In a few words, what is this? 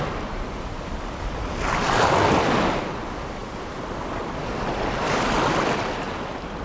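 ocean waves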